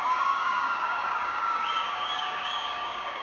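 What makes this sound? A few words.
crowd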